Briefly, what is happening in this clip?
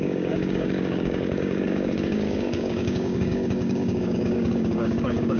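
Two-stroke chainsaw running at a steady idle.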